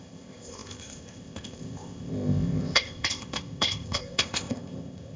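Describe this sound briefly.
Steel bicycle headset parts (bearing retainer and cups) clinking together as they are handled.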